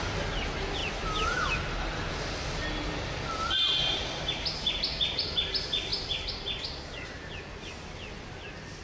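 Birds chirping over a low, steady wash of sea-wave ambience: short falling chirps, a louder call about three and a half seconds in, then a quick repeated call about three times a second, with the whole track fading out.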